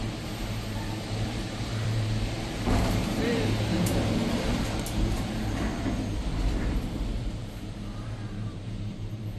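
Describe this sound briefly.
Gondola cabin of the Ngong Ping 360 cable car riding out along the haul rope.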